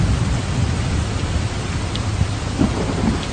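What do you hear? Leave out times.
Steady rain with several low rolls of thunder rising out of it.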